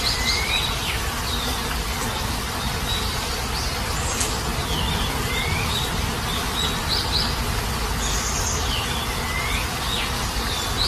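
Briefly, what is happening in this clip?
Steady heavy rain.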